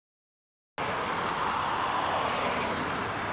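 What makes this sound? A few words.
traffic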